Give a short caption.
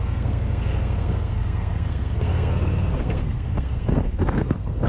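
Harley-Davidson Street Glide ST's Milwaukee-Eight 117 V-twin running as the motorcycle is ridden, a steady low rumble, with wind buffeting the microphone.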